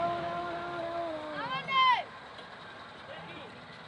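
Onlookers shouting in long drawn-out calls, a held cry and then a rising-and-falling yell about two seconds in, over the steady rumble of a Massey Ferguson 385 tractor's diesel engine hauling an overloaded sugarcane trolley. The shouting stops after the yell and the engine carries on more quietly.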